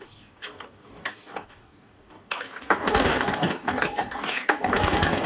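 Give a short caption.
Victa two-stroke lawnmower engine cranked over by its recoil pull-starter, with the spark plug out and a compression gauge in the plug hole, so it turns over without firing.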